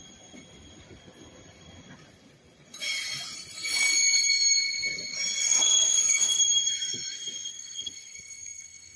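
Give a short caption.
Virginia Railway Express bilevel commuter cars rolling past on the rails, their wheels squealing in two long, high-pitched screeches.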